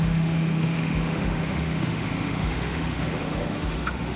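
A motor engine's steady hum, which fades away about one and a half seconds in, over a low rumble.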